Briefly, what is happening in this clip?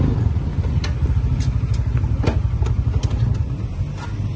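Small motor scooter's engine running steadily at low speed as it approaches, with a few faint clicks over it.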